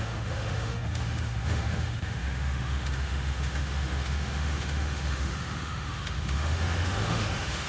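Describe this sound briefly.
2001 Nissan Xterra's engine running steadily.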